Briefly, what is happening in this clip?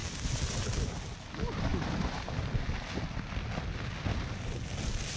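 Heavy wind and rain hitting a backpacking tent, heard from inside.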